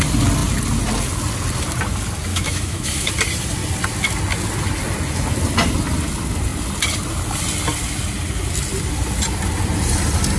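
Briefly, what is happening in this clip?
Burger patties and buns frying on a flat-top griddle, with scattered clicks and scrapes of a metal press and spatula on the plate, over a steady low rumble.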